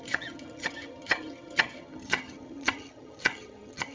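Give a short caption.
Chef's knife chopping green onions on a wooden cutting board.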